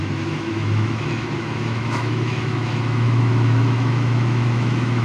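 Diesel engine of a heavily loaded tanker truck pulling slowly through mud, a steady low drone that gets louder about three seconds in as the truck comes closer.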